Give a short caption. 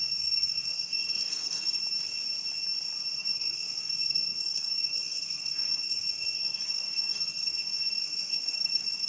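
Steady, loud, high-pitched chorus of insects in the forest, several shrill tones held without a break.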